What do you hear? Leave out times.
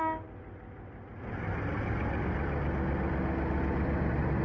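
G22 diesel-electric locomotive sounds a short horn toot from standstill.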